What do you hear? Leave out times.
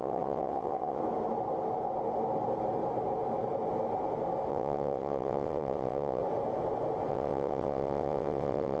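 Steady roar of F/A-18 cockpit noise in flight, the rush of air and engine noise heard inside the canopy, even and unchanging, with a faint high steady whine.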